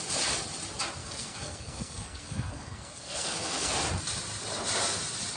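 Plastic bag and vine leaves rustling in uneven bursts, loudest for a couple of seconds past the middle, as a winter melon is bagged and cut from its vine.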